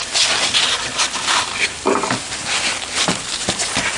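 Paper towels rustling and rubbing as gloved hands wipe up spilled engine oil, faint, with a few light taps from handling the parts.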